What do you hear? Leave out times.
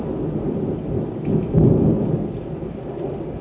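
A peal of thunder over steady rain.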